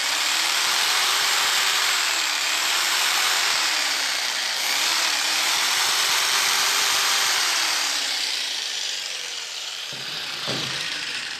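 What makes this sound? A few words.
jigsaw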